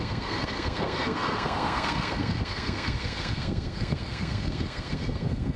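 KLM Airbus A330's jet engines at takeoff thrust as the airliner lifts off and climbs away, a steady loud rumble with a faint high whine. Gusty wind buffets the microphone.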